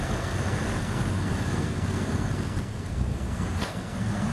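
Engines of a landing craft running in a ship's floodable well deck: a loud, steady low rumble, with one sharp click near the end.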